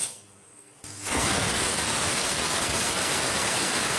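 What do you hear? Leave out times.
Aluminium stovetop pressure cooker whistling: loud, steady hiss of steam venting past the weighted whistle as the cooker reaches pressure.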